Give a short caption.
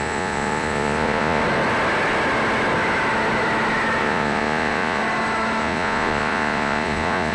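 Electric pusher motor of a Sky Surfer RC glider running at steady throttle with a steady whine over rushing airflow, heard through a camera mounted on the plane.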